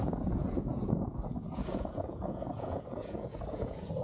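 Snowboard sliding and scraping over groomed snow, a continuous rough rush that rises and falls with the turns, mixed with wind buffeting the microphone.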